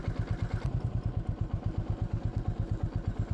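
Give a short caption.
Single-cylinder engine of a Royal Enfield Meteor 350 motorcycle idling close by, with a fast, even beat of firing pulses.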